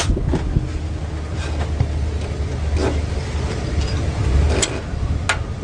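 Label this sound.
metal parts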